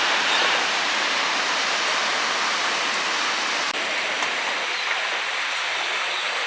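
Steady rush of a waterfall, an even hiss of falling water with no distinct events, briefly dipping about three and a half seconds in.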